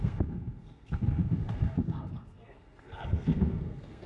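A trampoline bed thudding as a person bounces on it, with three heavy landings about a second and a half apart.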